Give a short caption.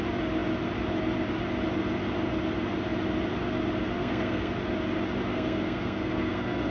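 100W CO2 laser cutter running as it cuts MDF: a steady machine hum and hiss with several held low tones, and a few faint short high chirps as the head moves.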